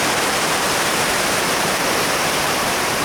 Next to small power plants, Stream
Zoom H4n + Rode NT4